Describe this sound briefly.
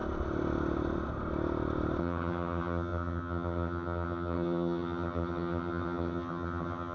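Motorcycle riding along a dirt road, heard from on board: a steady engine drone that eases and picks up with the throttle, over wind and road rumble with some rattling.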